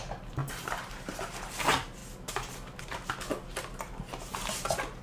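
Cardboard DVD box set being handled and folded closed: scattered scrapes, taps and rustles of the card flaps and cases, the loudest about two seconds in.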